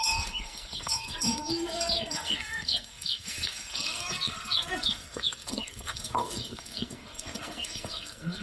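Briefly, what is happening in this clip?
Goats at a metal barrel trough, with a bell on one of them clanking briefly early on and many small high chirps in the background.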